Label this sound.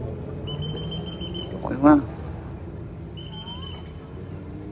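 whistle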